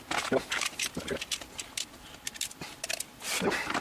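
Plastic clicks and knocks of a handheld radio-control transmitter's plastic case being handled and its back shell pressed into place, at irregular moments.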